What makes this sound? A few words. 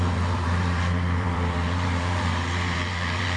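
turboprop aircraft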